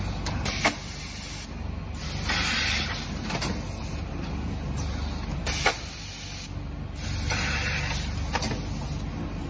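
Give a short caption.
Vertical form-fill-seal powder packing machine running through its bagging cycle.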